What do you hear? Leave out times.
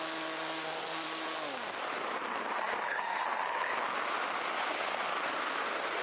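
Electric motor and propeller of an EasyGlider RC glider running with a steady whine under loud rushing airflow on the onboard microphone.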